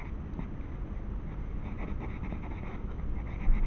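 A pen scratching on sketchbook paper in quick, repeated short strokes while inking a drawing, with a single low bump near the end.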